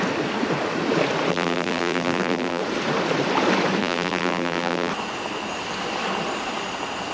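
Rushing outdoor noise of wind and waves at a lakeshore, rising and falling unevenly. About four and a half seconds in it changes abruptly to a quieter, even hiss with a faint steady high whine.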